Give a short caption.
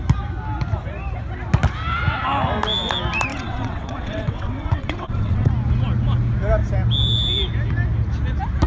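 A volleyball struck again and again by players' hands and forearms during a rally: several sharp slaps.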